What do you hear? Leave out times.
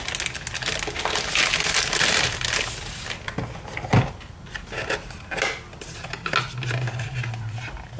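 Clear plastic packaging crinkling and rustling as hands unwrap it, with some tearing.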